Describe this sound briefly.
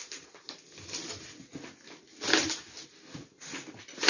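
Cardboard box flaps and stiff cardboard and paper packing sheets being handled. It is a soft rustling, with three louder scrapes.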